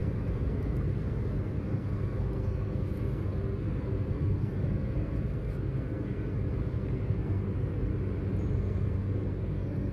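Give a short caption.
Steady low rumble of a car driving at motorway speed, heard from inside the cabin: tyre and engine noise that stays even throughout.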